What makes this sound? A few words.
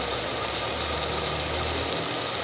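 frying food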